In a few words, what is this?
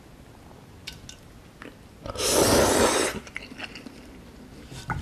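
noodle slurping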